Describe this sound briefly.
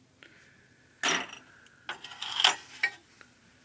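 Ceramic mugs being handled on a metal shelf, knocking and clinking.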